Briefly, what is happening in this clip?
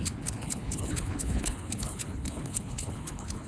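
Footsteps of a dog walk on asphalt pavement: rapid light clicks over a low steady rumble.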